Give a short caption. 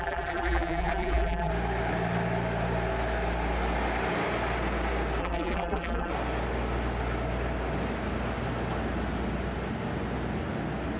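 Train sounds at close range.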